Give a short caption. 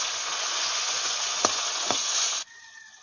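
Sliced tomatoes, onions and dried red chillies sizzling in hot oil in a metal kadai, with a metal spatula stirring and clicking against the pan.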